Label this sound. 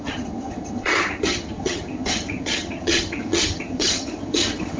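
pencil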